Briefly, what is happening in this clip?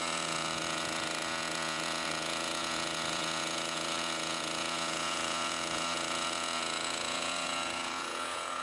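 Picco .40 Skyward two-stroke model airplane glow engine running steadily and loudly with an even, high buzz. It is being run on nitro fuel to get the oil circulating.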